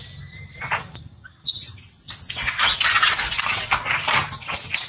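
Baby macaque squealing and shrieking in rapid high-pitched cries from about two seconds in, the distress of a baby being dragged off by a young monkey. Faint short chirps come before.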